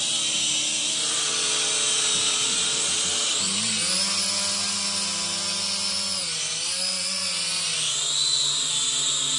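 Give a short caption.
Syma X5HW quadcopter's small brushed motors and propellers whining steadily.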